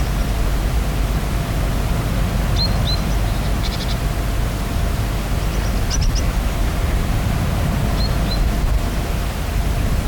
Keratokampos, Viannos, Greece - Bird Singing
This year various species of birds have migrated to Crete. Keratokampos is just a little bit greener than other parts of the south, and is an attractive destination of these birds.
September 2017